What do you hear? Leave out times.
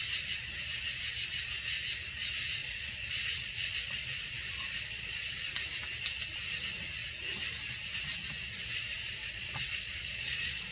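Night insect chorus: a dense, rapidly pulsing high-pitched trill with a steady high whine above it, over a constant low rumble.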